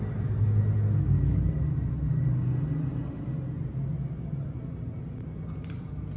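A 250cc sport-bike replica's engine idling, a steady low rumble that swells for a couple of seconds and then eases off. A sharp click near the end.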